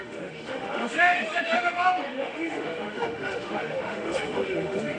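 Several men's voices talking and calling over one another, none of the words clear.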